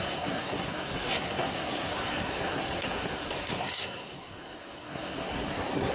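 Circlip pliers working a snap ring on a gearbox shaft: a few light metal clicks, the sharpest about three and a half seconds in, over steady background noise that dips briefly after it.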